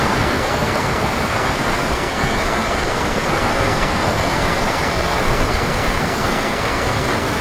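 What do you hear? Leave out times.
Waterfall and its stream rushing steadily, a dense even hiss of falling and flowing water that swells and eases a little.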